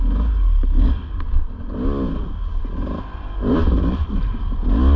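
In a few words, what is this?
dirt bike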